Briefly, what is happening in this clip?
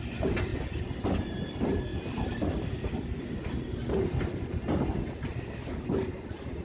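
Passenger train coach wheels knocking over rail joints and points.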